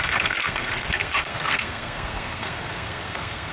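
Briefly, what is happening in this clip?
Scouring stick (ramrod) ramming the charge down the barrel of a .70 calibre matchlock musket. Dull knocks and thuds come first.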